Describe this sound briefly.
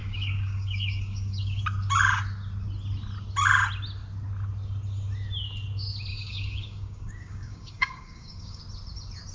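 Wild turkeys gobbling over a steady chatter of songbird chirps.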